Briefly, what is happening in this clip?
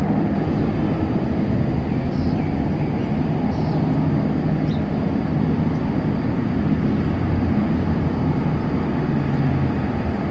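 Steady low rumble of airport background noise, with a few faint, short high chirps over it.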